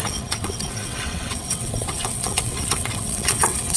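Light metallic clicks and clinks from a loosened power steering pump and its bolts being worked under the hood, with a few sharper clicks a little after three and a half seconds in.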